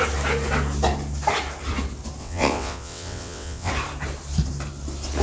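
A dog panting and sniffing in short, irregular breaths as it searches by scent, over a steady low hum.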